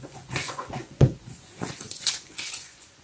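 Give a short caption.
A thick 2,559-page Bible being handled and turned over to show its cover: three dull knocks, the last the loudest, with soft rustling and brushing between.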